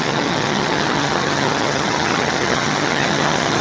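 Ocean surf washing onto a sandy beach: a steady rush of small breaking waves.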